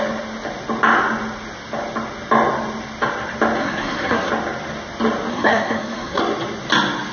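Screwdriver working screws into a microwave oven's sheet-metal housing: a string of irregular clicks and light metallic taps, about one or two a second.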